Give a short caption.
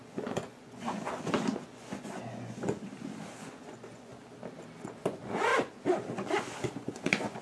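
A thick, heavy zipper on a snake-style mermaid tail being pulled shut in several short pulls, with pauses and handling between them.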